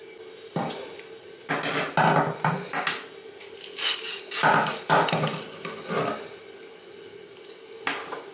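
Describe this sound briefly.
Scattered clatter and rustling as steel-mesh scouring pads and a threaded rod are handled.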